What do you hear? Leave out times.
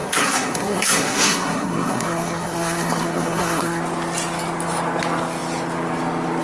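Boerboel puppies whimpering in short high glides over a steady low hum.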